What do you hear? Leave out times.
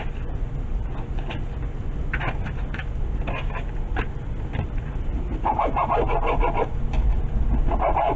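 Kitchen knife cutting raw chicken breast into small pieces on a cutting board: light taps of the blade on the board.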